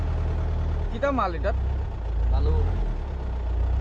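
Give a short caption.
A vehicle engine idling with a steady low rumble.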